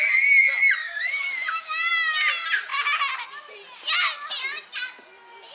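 Young children shrieking and calling out at play, in high-pitched voices. They are loudest in the first second and grow fainter toward the end.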